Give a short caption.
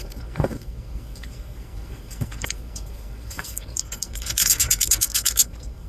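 Small screws being driven with a hand screwdriver into RC truck chassis parts.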